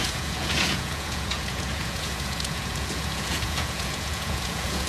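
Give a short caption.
A fully involved house fire burning with scattered crackles and pops over a steady low rumble.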